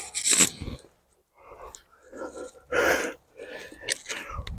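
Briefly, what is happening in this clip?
A rock climber's hard breathing under strain on a strenuous overhanging route: sharp gasps and forceful exhalations in short, irregular bursts with pauses between, and a couple of low rumbles.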